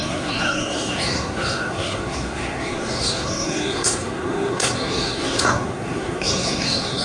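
Three sharp clinks, a little under a second apart midway through, as a small ceramic bowl knocks against a mixing bowl, over faint bird chirping in the background.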